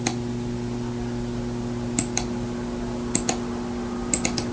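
Computer mouse button clicks, sharp and mostly in pairs, every second or so, with a quicker run of four near the end, over a steady low hum.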